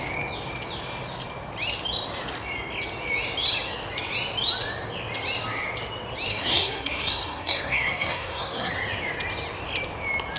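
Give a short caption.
A thrush singing: a long run of short, clear phrases, many of them repeated several times in quick succession. Underneath is a steady hum of background noise.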